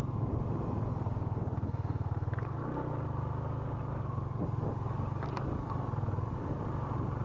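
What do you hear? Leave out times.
Yamaha Exciter 150's single-cylinder four-stroke engine running steadily as the motorcycle rides a rough dirt trail.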